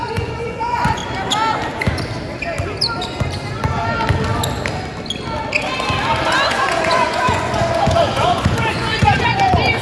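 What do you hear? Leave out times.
A basketball being dribbled on an indoor court during a game, bouncing repeatedly, with voices of players and spectators calling out over it in a large echoing hall.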